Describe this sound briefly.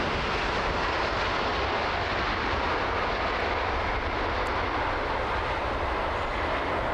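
Boeing 777 jet engines (GE90 turbofans) loud through the landing rollout: a fading high whine just after touchdown.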